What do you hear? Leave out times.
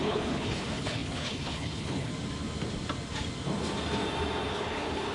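Steady, loud machinery drone of aircraft ground-handling on a flight line and inside a C-17 cargo hold, with a held whine in it; its character changes abruptly several times as clips cut.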